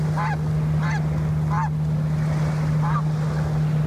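Juvenile snow goose calling four times in flight, short honks that bend downward in pitch, over a steady low hum.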